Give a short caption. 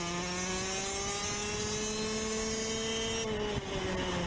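Onboard sound of a Rotax DD2 kart's single-cylinder two-stroke engine racing, its pitch climbing under acceleration and falling away into the corners several times over, with a couple of sudden drops in pitch.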